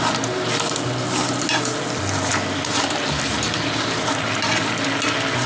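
Kabocha pumpkin pieces sizzling in a frying pan of hot sauce, stirred and turned with wooden chopsticks, which tap against the pan a few times.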